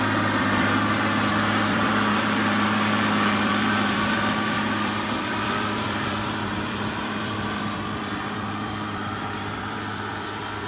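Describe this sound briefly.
New Holland T8.410 tractor's six-cylinder diesel engine running steadily under load, pulling an eight-body Lemken Eurodiamant reversible plough.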